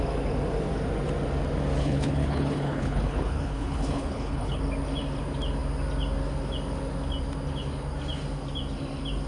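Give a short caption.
Outdoor ambience.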